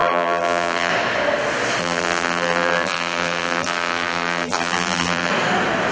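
Ice hockey play on a rink: a steady wash of skates on the ice, broken by three sharp clacks of sticks and puck about a second apart around the middle.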